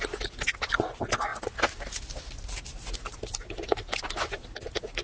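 Close-miked eating sounds: a dense run of sharp mouth clicks and chewing, with the crackle of a crusty baguette sandwich being picked up and handled.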